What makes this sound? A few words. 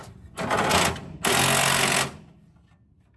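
power drill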